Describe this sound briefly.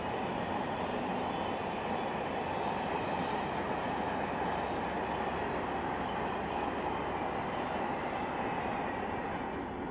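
Freightliner Class 66 diesel locomotive, with its two-stroke V12 engine, hauling a container freight train past at close range.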